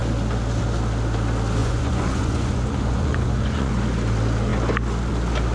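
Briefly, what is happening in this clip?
Excavator's diesel engine running steadily, under a loud rushing of water pouring through the breached beaver dam.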